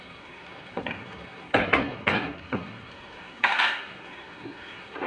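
A spatula stirring diced pumpkin in a watery sauce in a stone-coated nonstick frying pan, with a few scrapes and knocks against the pan over a steady sizzle of the food cooking.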